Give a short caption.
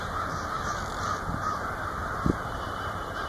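A large flock of crows cawing as they fly in overhead: a dense, continuous chorus of many overlapping calls. Low thumps run underneath.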